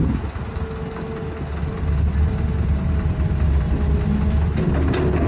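Heavy diesel engine of an excavator running steadily at work, with a steady whine over its low drone. About four and a half seconds in, a brief rattle of sharp clanks and scrapes.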